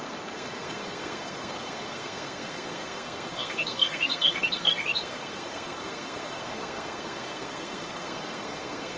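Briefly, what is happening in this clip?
Steady rush of river water pouring over a dam weir.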